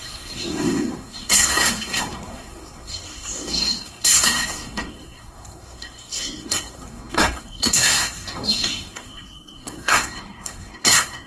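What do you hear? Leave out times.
Metal ladle scraping and knocking against a stainless steel kadai as chicken in thick gravy is stirred, mixing in ground black pepper.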